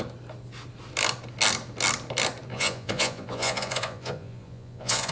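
Socket ratchet wrench clicking faintly as it drives in the mounting bolts of a washing machine's motor stator: a run of ratchet clicks, about two or three a second, quickening around three and a half seconds in, then one last click near the end.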